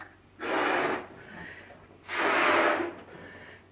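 A person blowing up a rubber balloon by mouth: two long puffs of air blown into it, the second about a second and a half after the first, with a quieter breath between.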